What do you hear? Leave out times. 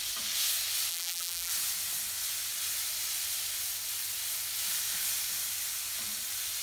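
Ground garlic and shallot paste sizzling in hot melted margarine in a nonstick frying pan while it is stirred with a wooden spatula.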